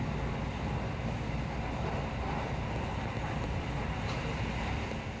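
Train running past with a steady low rumble.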